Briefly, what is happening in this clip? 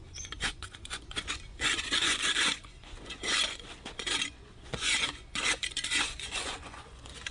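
Wood being worked with a hand tool.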